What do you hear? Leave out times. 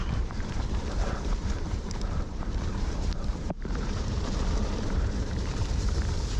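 Mountain bike riding fast down a dirt woodland trail: wind buffeting the rider-mounted camera's microphone over the rolling tyres, with frequent small knocks and rattles from the bike over the rough ground.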